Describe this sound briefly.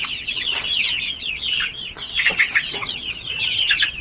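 A flock of chicks and young chickens peeping continuously in high, rapid cheeps.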